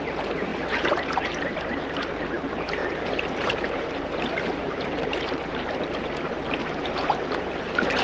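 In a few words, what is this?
river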